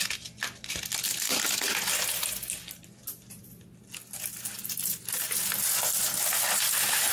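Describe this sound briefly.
A clear plastic piping bag packed with cut plastic straw pieces crinkles as it is handled, with the pieces clicking and rattling inside.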